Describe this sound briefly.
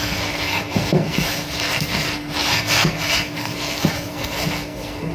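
Soft brioche dough kneaded by hand in a plastic mixing bowl: continuous rubbing and squishing of the dough against the floury bowl, broken by about six sharp knocks as the dough and hands hit the bowl.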